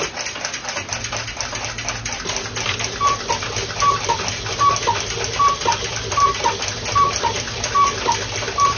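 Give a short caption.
Fast, steady ticking of mechanical clocks running in a clock workshop.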